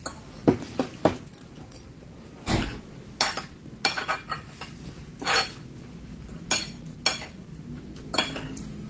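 Metal fork clinking and scraping against a plate while eating: about a dozen irregular sharp clinks, a few of them louder.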